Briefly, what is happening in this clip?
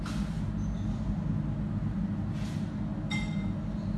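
Kitchen ambience.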